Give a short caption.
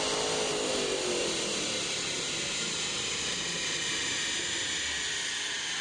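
2013 Chevrolet Camaro SS's 6.2-litre LS3 V8, through its factory NPP dual-mode exhaust, running on a chassis dyno for a stock baseline pull.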